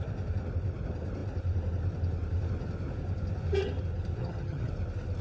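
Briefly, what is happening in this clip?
Steady low rumble of a car's engine and road noise heard from inside the moving vehicle.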